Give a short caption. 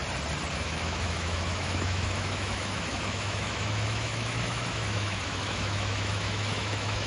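Water pouring steadily down a small rocky waterfall and splashing into the pool below, a constant rushing hiss.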